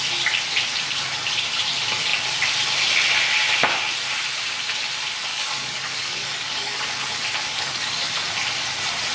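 Small topse (mango) fish sizzling and crackling as they go into hot oil in a wok: a steady, dense frying hiss sprinkled with fine crackles.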